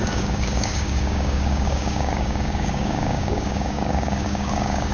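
Kitten purring faintly and steadily while being stroked.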